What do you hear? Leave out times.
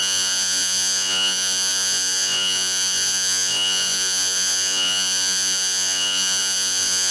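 Loud chorus of cicadas.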